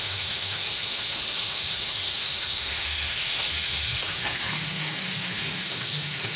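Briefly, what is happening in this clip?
Whole fish frying in hot oil in a metal wok: a steady sizzle, with the scrape of a spatula as the fish are turned.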